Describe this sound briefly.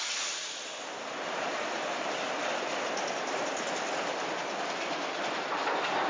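Freight train of autorack cars rolling past close by: steady wheel-and-rail noise with clickety-clack over the rail joints.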